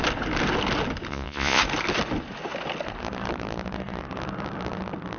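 A car running off the road onto rough ground: a loud rush of noise thick with clatters of gravel and dirt hitting the body, a heavier burst about one and a half seconds in, then a steadier rumble as it rolls on through the dust.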